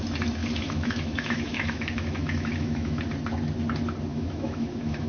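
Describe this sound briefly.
Breaded chicken fillets sizzling and crackling in shallow frying oil, with wooden chopsticks turning them in the pan; the crackle thins out gradually.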